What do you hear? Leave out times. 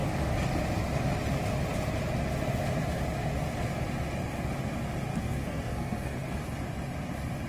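Fieldking multicrop combine harvester at work cutting rice.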